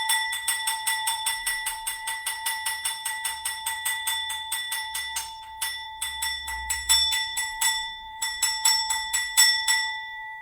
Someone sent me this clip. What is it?
Sound effects > Other
Glass applause 5
FR-AV2, Rode, clinging, applause, Tascam, indoor, wine-glass, individual, single, stemware, person, cling, solo-crowd, glass, NT5, XY